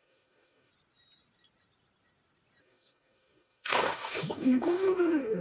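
A hooked snakehead thrashing and splashing at the lake surface, starting about three and a half seconds in, over a steady high insect buzz.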